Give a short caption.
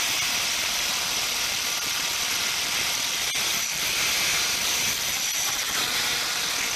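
Hammer drill with a 4-inch core bit boring into a concrete curb, running steadily.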